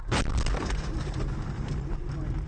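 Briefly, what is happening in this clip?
Car driving in traffic, heard from inside the cabin as a steady low engine and road rumble.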